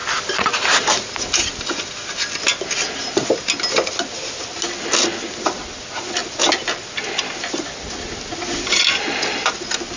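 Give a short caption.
Scattered, irregular light clicks and taps with several sharper knocks, from hands working a toothed rubber timing belt onto the sprockets of a VAZ 8-valve engine.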